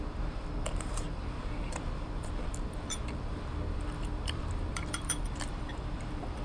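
Metal spoon clinking and scraping against a ceramic rice bowl while eating: a scatter of light clicks, thickest and sharpest about four and a half seconds in.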